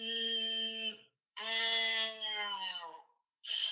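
A voice stretching out the word 'mat' sound by sound in a phonics drill: a held 'mmm' for about a second, a short pause, then a longer held 'aaa' that sags slightly in pitch, and a short sharp burst near the end.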